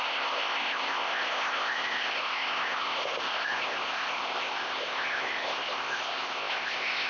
Soundscapes > Nature
Some crickets and water sound, also airplane Used my own phone to record. Enjoy!!
airplane, cricket, water